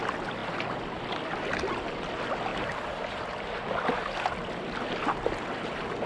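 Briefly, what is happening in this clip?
Kayak paddling.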